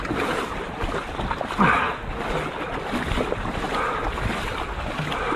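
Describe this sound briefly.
Paddle strokes of a marathon racing canoe splashing at a steady rhythm, with water rushing along the hull and wind buffeting the microphone.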